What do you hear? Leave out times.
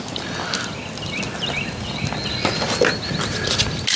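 Pieces of split firewood knocking and clattering as they are set down by hand and stacked around a small fire, with shuffling and footsteps on gravelly dirt. A handful of sharper knocks stand out.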